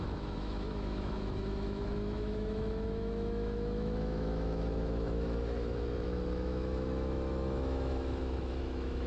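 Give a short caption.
Aprilia Tuono V4 1100 Factory's V4 engine running under way, with a steady rush of wind underneath.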